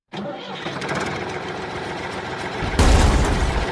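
An engine starting and running, with a much louder, deeper rumble about three seconds in.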